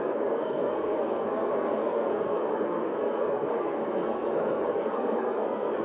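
Steady rushing air noise from a camera riding on an E-flite Opterra flying wing in flight, even and unchanging, with its weight in the low-middle range.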